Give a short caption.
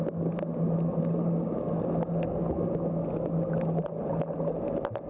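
Underwater sound picked up by a camera in a waterproof housing: a steady muffled rush of water with scattered clicks.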